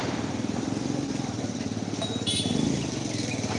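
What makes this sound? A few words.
crowd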